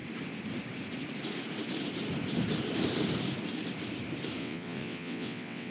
Sound effects > Natural elements and explosions
A tennis racket is set in a appropriated place under a stong wind during low tide.